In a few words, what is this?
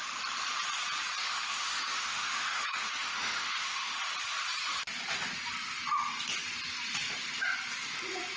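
toy train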